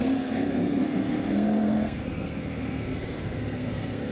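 KTM 1190 Adventure's V-twin engine riding on a dirt trail, its note climbing under throttle for about two seconds and then dropping off abruptly before settling into a steady run.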